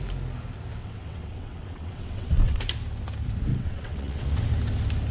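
Jeep engine running at low revs as it crawls along a rough trail, a steady low rumble. There is a louder knock a little over two seconds in and a sharp click about half a second later.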